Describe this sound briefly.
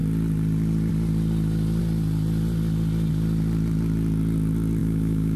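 2019 Kawasaki Z1000R's inline-four engine idling steadily through an Orion slip-on muffler fitted with a dB killer with catalytic converter. The exhaust is still noisy, but the dB killer has cut down the loud, ear-hurting note.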